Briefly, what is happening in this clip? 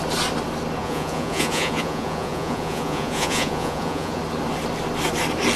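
Fabric rubbing against the recording device.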